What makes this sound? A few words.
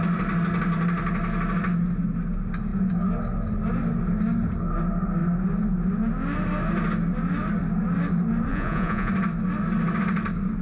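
car engine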